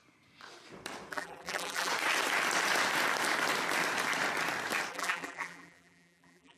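Audience applauding: the clapping swells over about a second, holds for about four seconds, then dies away.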